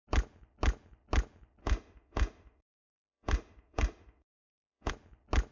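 Sharp plastic clicks of toy building bricks snapping into place, about two a second: a run of five, then two, then two more, with silence between.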